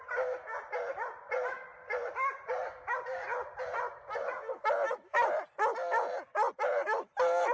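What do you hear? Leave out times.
Coonhounds barking treed at the foot of a tree.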